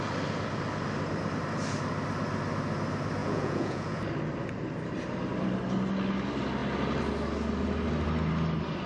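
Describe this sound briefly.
Peterbilt semi truck's diesel engine running amid heavy road noise.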